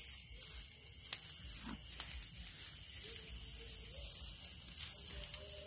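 Steady high-pitched chorus of night insects, over low handling and rustling noise from walking through vegetation. A faint wavering whine comes in from about halfway, fitting mosquitoes swarming close by.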